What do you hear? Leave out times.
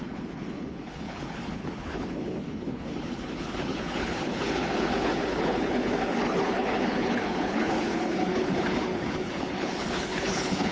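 East Coast InterCity 125 HST passing, its Class 43 power car leading and Mk3 coaches rolling by with wheel clatter and sharp clicks over the track joints and pointwork.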